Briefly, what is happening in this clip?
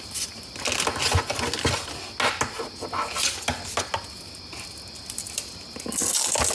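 Rustling and small clicks of a coiled USB-C cable being handled and uncoiled by hand, the cable and its plugs rubbing and tapping.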